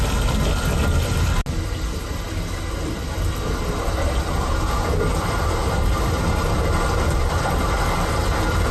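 Steady low rumble of the Kintetsu Hinotori express train running, heard from inside its lavatory, with a brief dropout about one and a half seconds in.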